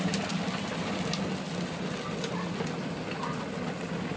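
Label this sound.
toy car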